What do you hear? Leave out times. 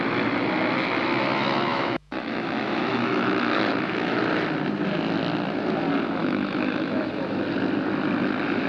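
Speedway motorcycles' 500 cc single-cylinder engines racing together round the track, a loud, steady, blaring drone whose pitch rises and falls.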